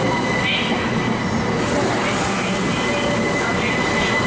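Southeastern Class 375 Electrostar electric multiple unit running close by along the platform: a steady rumble of wheels on rails with a thin, steady high whine.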